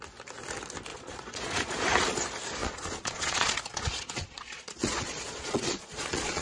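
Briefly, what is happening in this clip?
Crumpled newspaper and plastic packing rustling and crinkling as hands dig through a cardboard box.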